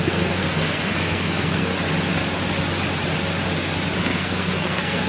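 Steady background hiss over a low hum, with one faint tick about four seconds in.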